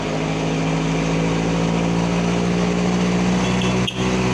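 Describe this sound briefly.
Large diesel bus engines running in slow stop-and-go traffic on a hill climb.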